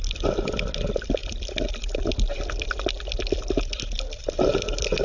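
Bubbling, gurgling water, like an underwater ambience, with many small irregular pops and clicks.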